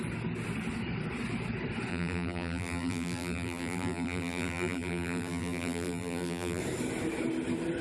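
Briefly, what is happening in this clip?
EN57 electric multiple unit pulling out and accelerating, with its traction motors humming and its wheels running on the rails, growing steadily louder. The hum rises slowly in pitch as the train gathers speed.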